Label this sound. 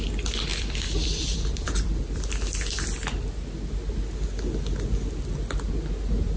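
slime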